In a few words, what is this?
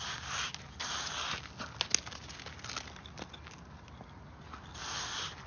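grooming block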